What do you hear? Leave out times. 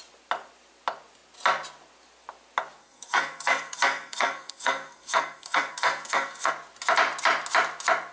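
Chef's knife chopping garlic on a wooden cutting board.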